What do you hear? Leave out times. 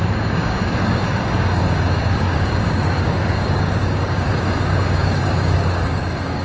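Heavy diesel construction vehicle running steadily amid construction-site noise.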